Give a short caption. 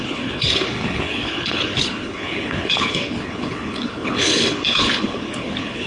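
Metal fork and spoon clinking and scraping against a stainless steel plate several times.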